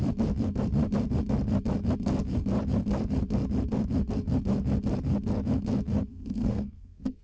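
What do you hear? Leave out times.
Fingers scratching, rubbing and gripping a microphone directly, fast and without a break: a loud, dense, rumbling friction noise heavy in the low end.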